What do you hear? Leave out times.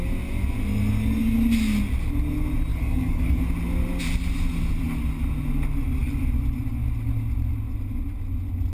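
Small car's engine heard from inside the cabin while driving.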